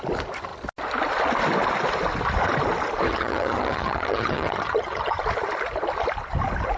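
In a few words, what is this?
water splashing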